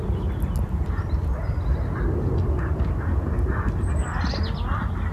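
Horse's hoofbeats at canter round a jumping course, a run of soft, evenly spaced thuds, over a steady low rumble.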